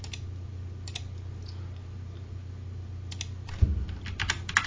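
Typing on a computer keyboard: a few scattered key presses, then a quick run of keystrokes in the last second and a half, over a low steady hum.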